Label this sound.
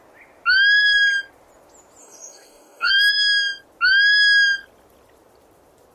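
sloth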